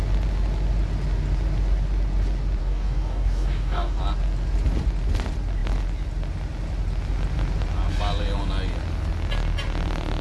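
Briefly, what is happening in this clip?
Truck engine droning steadily inside the cab while driving.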